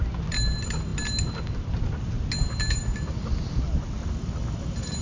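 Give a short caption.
Metal tags on a dog's collar jingling in short clinks that come in clusters with the dog's steps, over a steady low rumble.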